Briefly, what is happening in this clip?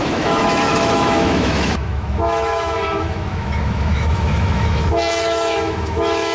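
Freight trains passing.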